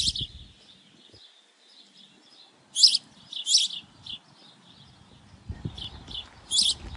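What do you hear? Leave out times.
Small birds chirping in quick twittering runs.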